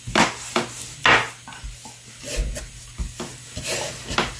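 A hand rubbing a dry spice rub into a raw pork loin on a plastic cutting board: a string of short, irregular rubbing strokes and pats, with one sharper slap about a second in.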